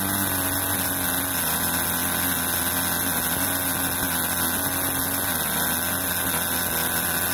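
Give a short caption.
Cox two-stroke glow model engine with a two-blade propeller running at full throttle, near 14,400 rpm.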